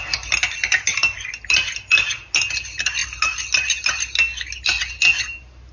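Metal teaspoon stirring in a ceramic teacup, clinking rapidly and irregularly against the cup's sides, each strike giving a short high ring. The clinking stops just before the end.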